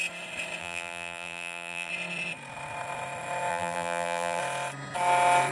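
2M2 Tank II Pro CNC key cutting machine milling the second side of an inner-groove key blank, its cutter spindle and axis motors running with a steady whine. The tones shift in pitch a few times as the cutter moves along the groove, with a brief louder stretch about five seconds in.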